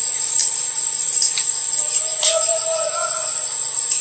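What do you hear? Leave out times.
Steady high-pitched drone of insects in the forest, with scattered faint clicks and rustles from the branches and a brief faint call late on.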